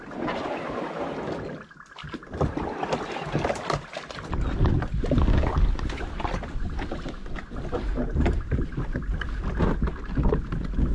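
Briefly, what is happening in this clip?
Kayak on the water: paddle strokes knocking and splashing.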